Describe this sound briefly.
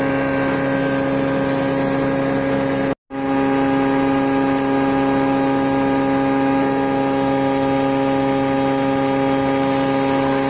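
Horizontal wood boring machine running with a steady hum as its drill bit bores into a clamped wooden beam.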